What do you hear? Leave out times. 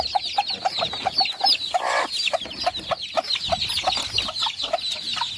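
Free-range native chickens clucking.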